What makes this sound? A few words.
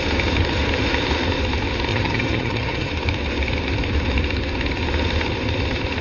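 wind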